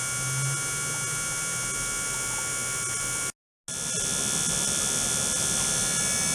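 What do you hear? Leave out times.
Ultrasonic apparatus running on a water-filled glass flask: a steady electrical hum with several high, steady whining tones and hiss.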